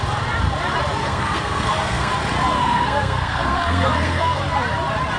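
Crowd of many people talking and calling out at once, with no single voice standing out, over a low rumble and a steady thin tone.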